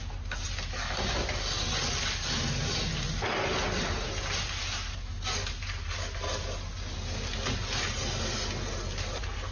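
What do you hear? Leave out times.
Scraping, rubbing and clinking of a fiberglass bumper and its metal brackets and bolts being fitted to the car.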